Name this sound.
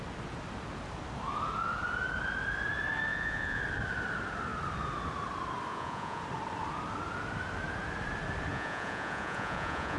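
ambulance siren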